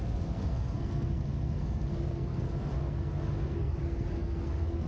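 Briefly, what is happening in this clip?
Motorcycle engine running at low speed as the bike rolls slowly along.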